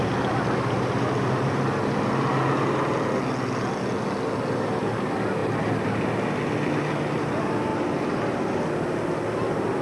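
Several dirt-track stock car engines running steadily as the cars circle the track in a group, passing one after another.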